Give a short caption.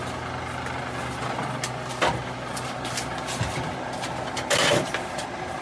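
Clicks and knocks of a bicycle being worked on in a repair stand.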